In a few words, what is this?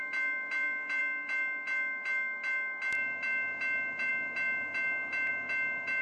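crossing bell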